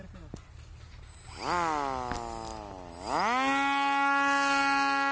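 1000 kV brushless motor with an 8-inch propeller on a hand-held cardboard RC plane. About one and a half seconds in it spins up with a rising whine and slowly eases off, then a little past halfway it is throttled up sharply and held at a loud, steady whine, winding down at the very end.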